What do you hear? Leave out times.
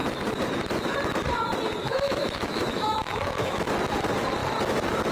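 Strings of firecrackers going off in a dense, continuous crackle.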